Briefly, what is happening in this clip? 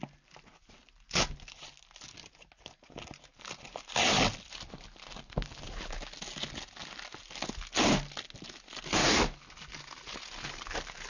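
Velcro hook-and-loop fastener being ripped apart from a loop-fabric board, rip after rip: mostly short sharp tears.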